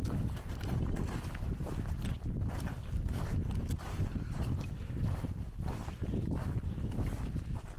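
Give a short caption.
Strong wind buffeting the microphone with a continuous low rumble, over a run of footsteps crunching on frozen snow.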